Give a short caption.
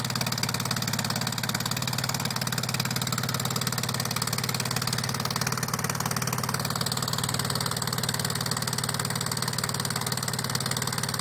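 Vintage light aircraft's piston engine droning steadily, a constant low hum with no change in pitch.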